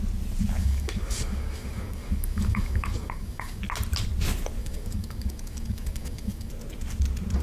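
Close-miked ASMR sounds: a quick run of sharp clicks and pops between about one and a half and four and a half seconds in, over soft, low handling thumps against the microphone.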